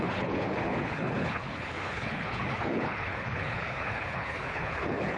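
Steady hiss of an ICOM IC-705 HF transceiver's receiver listening on the 20 m band between CQ calls, mixed with wind on the microphone during a parachute descent. Faint swells rise in the noise about a second and a half, three and five seconds in.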